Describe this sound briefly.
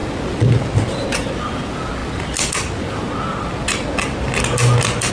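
Scissors snipping through strands of yarn.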